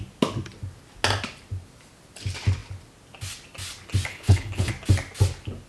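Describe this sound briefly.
Urban Decay All Nighter setting spray pump misting a face.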